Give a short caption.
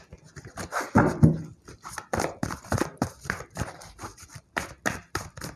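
Tarot cards being shuffled by hand.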